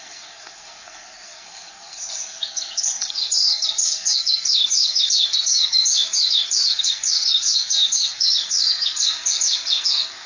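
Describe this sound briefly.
Japanese white-eye singing: faint high chirps.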